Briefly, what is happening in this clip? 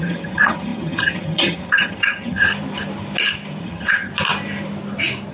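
Metal forks clinking and scraping against a ceramic plate as boiled chicken breast is pulled apart.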